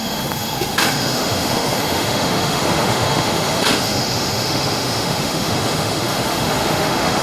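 Gas torch fed from a gas bottle burning with a steady hissing rush, its flame aimed into a clogged exhaust pipe. Two sharp clicks, about half a second in and about three and a half seconds in, stand out above it; the first is followed by a slightly louder flame.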